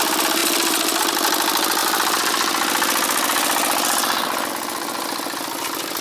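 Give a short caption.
Single-cylinder diesel engine of a two-wheeled walking tractor running steadily under load as it drives a rotary tiller through wet soil.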